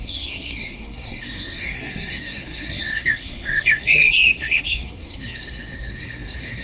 We are sleeping outside, in the garden of an abandoned house, partially destroyed because of a large collapse into the underground mine. Before waking up, I recorded the dawn chorus. At the end of the recording, the clock is ringing, it's time to wake up.
Saint-Martin-le-Vinoux, France, 30 March